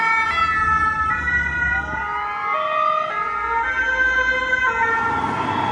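Several French two-tone emergency-vehicle sirens sounding at once, each stepping back and forth between two notes at different pitches. A siren pitch glides upward about two and a half seconds in, and another swoops down near the end.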